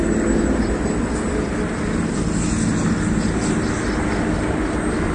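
Distant electric motor and propeller of a 3D-printed RC warbird droning in flight, fading about half a second in, over a low rumble of wind on the microphone.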